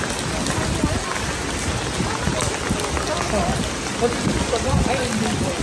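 Steady rain falling on a flooded paved walkway, with people's voices in the background during the second half.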